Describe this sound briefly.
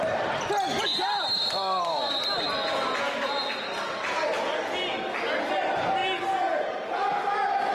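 Basketball bouncing on a hardwood gym floor during a game, with players' and spectators' voices echoing in the hall.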